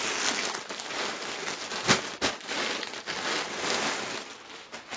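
Package wrapping crinkling and rustling loudly as a parcel is torn open and its contents pulled out, with one sharp snap or tear about two seconds in.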